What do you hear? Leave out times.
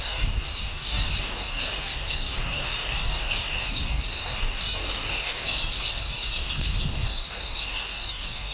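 Wind buffeting the microphone in irregular low gusts, over a steady high-pitched fluttering hiss.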